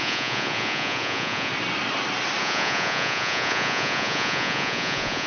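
Steady, loud rushing hiss of a steel fabrication shop's machinery, even throughout with no rhythm or distinct knocks.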